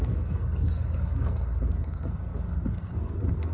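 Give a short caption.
A hooked largemouth bass being played to a jon boat.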